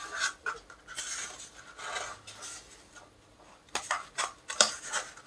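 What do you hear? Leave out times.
Small scissors snipping through a cardboard toilet-paper tube.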